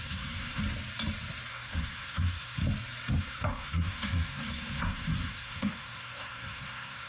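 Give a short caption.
Onions, carrots and garlic sizzling in an enamelled cast-iron Dutch oven as a wooden spoon stirs them, knocking against the pot again and again.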